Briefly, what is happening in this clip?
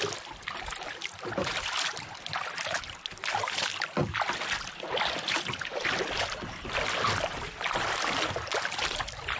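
Lake water lapping and splashing against a kayak hull close to the microphone as the kayak is paddled along. A few sharp knocks stand out.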